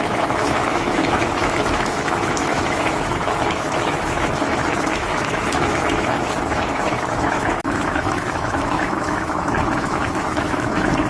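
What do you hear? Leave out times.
Tomato broth simmering in a wide steel pan, a faint steady bubbling.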